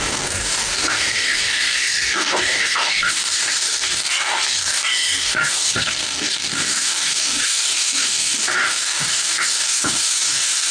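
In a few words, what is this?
stir-frying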